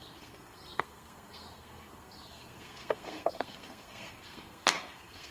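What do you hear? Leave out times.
Knife and fork cutting grilled meat on a platter: scattered knocks, taps and scrapes of the blade and cutlery against the plate and table.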